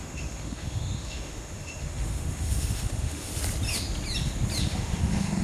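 Outdoor wildlife chorus: birds calling with short chirps repeating about twice a second and a few quick falling notes, over a steady high insect drone, with a low rumble underneath.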